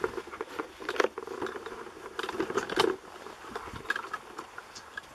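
Footsteps on leaf litter and gravel, with handling noise from the camera being carried: irregular crackling and clicks that settle about three and a half seconds in.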